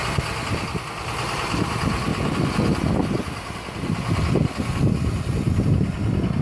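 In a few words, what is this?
tractor engine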